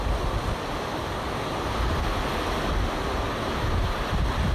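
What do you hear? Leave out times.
Ocean surf washing up the beach as a steady rushing noise, with wind buffeting the microphone in uneven low gusts.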